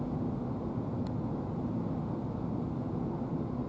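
Steady low rumble of a four-engined Airbus A380 airliner passing high overhead, heard from the ground at long range. There is a faint click about a second in.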